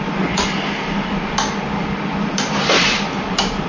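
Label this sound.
ticking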